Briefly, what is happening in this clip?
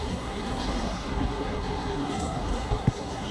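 Vehicle horn sounding over steady street traffic.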